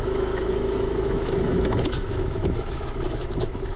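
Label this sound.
scooter engine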